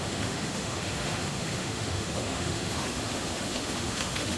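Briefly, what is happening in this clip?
Water trickling and pouring steadily.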